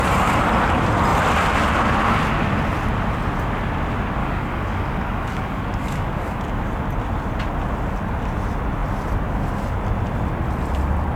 ул. Тимирязева, Челябинск, Челябинская обл., Россия - Chelyabinsk, evening, a small traffic of cars, passing people
the square in front of the drama theater, not far from the main square of the city.
Very few people on the street.